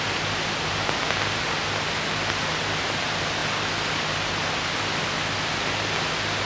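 Steady hiss with a low hum underneath, the background noise of an old film soundtrack, with a faint click or two.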